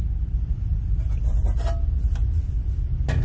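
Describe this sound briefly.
Sandblasted metal lunch box lid set down on a workbench.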